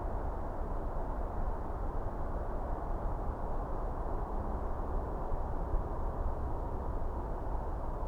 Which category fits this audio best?
Soundscapes > Urban